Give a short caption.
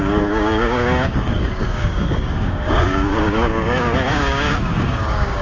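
2015 KTM 125 SX's single-cylinder two-stroke engine revving hard under riding load, its pitch climbing through each gear and dropping at every shift, over heavy wind noise on the microphone.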